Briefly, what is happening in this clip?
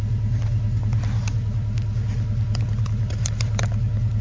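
Steady low rumble that does not change.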